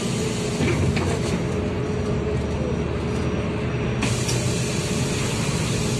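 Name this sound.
bus air hiss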